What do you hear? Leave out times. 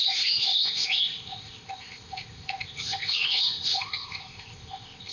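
Several birds chirping and singing together, with many quick high chirps and falling whistles.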